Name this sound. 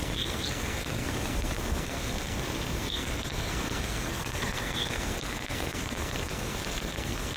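rain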